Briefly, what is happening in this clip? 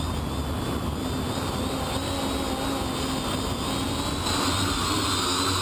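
X525 quadcopter's motors and propellers whining steadily as it flies, heard from the camera on its own frame along with wind noise.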